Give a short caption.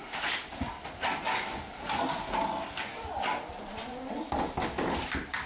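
Metal food bowls clattering and knocking on a wooden floor as they are set down, with short high whines and cries from the waiting dogs and cats.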